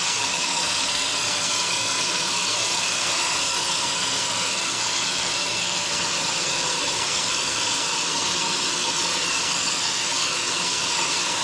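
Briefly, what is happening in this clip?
Band sawmill blade sawing lengthwise through a large joar log, a steady hissing cut with the machine running underneath.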